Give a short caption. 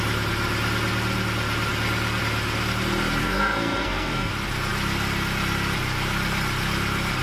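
Cold start of a 1985 Ferrari 308 GTSi Quattrovalvole's flat-plane-crank V8: the starter cranks briefly.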